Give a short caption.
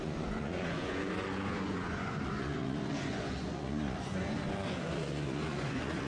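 Racing motorcycle engines revving on a dirt track, several at once, their pitch rising and falling as the riders work the throttles.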